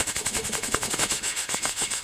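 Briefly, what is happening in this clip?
Sandpaper rubbed by hand in rapid, even back-and-forth strokes on the glass of a CRT picture tube around the high-voltage anode cap hole, scuffing the glass so silicone sealant will stick.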